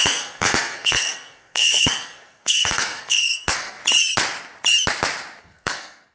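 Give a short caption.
Ground-launched consumer firework going off.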